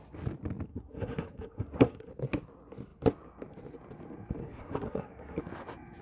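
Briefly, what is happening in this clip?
Action figure packaging being cut and pulled open with a knife: irregular scrapes, clicks and crinkling of cardboard and plastic, with a few sharper knocks.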